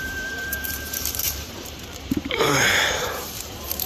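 Leaves and branches of a plum tree rustling as the fruit is picked by hand, with scattered small clicks and a louder rustle about two seconds in.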